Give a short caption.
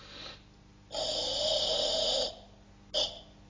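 Forceful karate ibuki breathing during a Sanchin-style kata.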